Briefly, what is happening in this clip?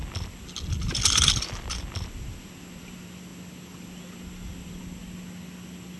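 A hooked bass shaking on the line as it is swung aboard.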